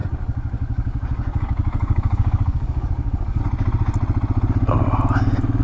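Royal Enfield Himalayan's single-cylinder engine running steadily under way, with a fast, even pulse. A brief rush of noise comes about four and a half seconds in.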